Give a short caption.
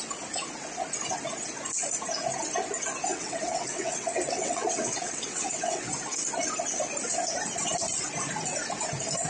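Heavy rain falling steadily on potted plants, with many small sharp taps of drops striking leaves and pots.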